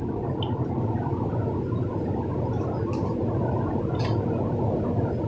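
Steady low hum and rumble, with a few faint light clicks, about three in all.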